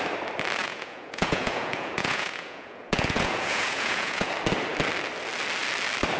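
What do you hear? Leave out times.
Consumer aerial fireworks, cakes and ball shells, bursting in quick succession: many sharp bangs over continuous crackling from gold crackle and glitter stars.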